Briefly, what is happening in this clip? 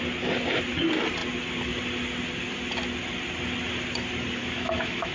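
Steel spanner clicking and clinking as it works the mounting nuts of a Delphi fuel injection pump on a Perkins four-cylinder diesel, a step in setting the pump's injection timing. The ticks come singly and irregularly.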